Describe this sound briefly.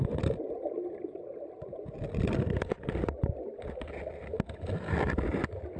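River water heard through a GoPro's underwater housing.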